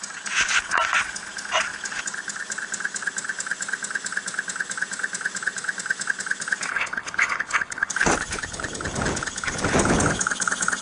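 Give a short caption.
Small single-cylinder model hot air engine, driven by gas fed through a hose, running steadily with a fast, even ticking beat.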